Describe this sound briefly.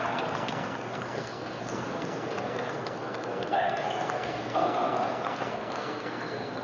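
Table tennis ball clicking off bats and the table in short runs of rallies, with voices chattering in the hall throughout.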